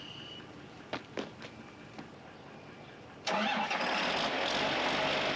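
John Deere tractor's diesel engine starting nearly three and a half seconds in, then running steadily on a cold start to warm up. A few faint clicks come before it.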